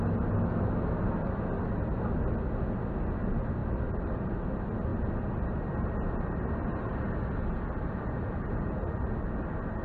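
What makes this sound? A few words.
pickup truck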